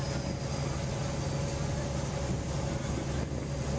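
An engine running with a steady low drone under loud rushing wind noise.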